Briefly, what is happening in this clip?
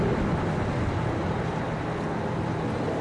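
Heavy vehicle engine, such as a fire engine's, running steadily at idle with a low hum.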